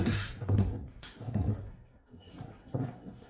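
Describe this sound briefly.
An otter splashing and sloshing about in a plastic tub of water.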